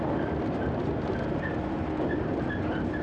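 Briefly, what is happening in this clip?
Shinano Railway 115 series electric train running at steady speed, heard from inside the car: a continuous rumble of wheels on rail under a steady droning whine from the traction motors and gears.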